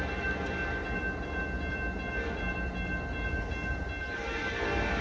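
Grade-crossing warning bell ringing steadily over a low rumble. About four seconds in, an approaching Union Pacific locomotive's horn starts to blow.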